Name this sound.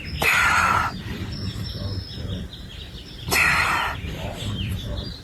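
breathing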